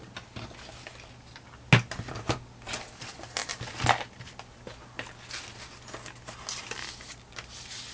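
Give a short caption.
Painted sheets of old book paper being picked up, handled and laid down on a table: intermittent paper rustling and scraping with a few light taps.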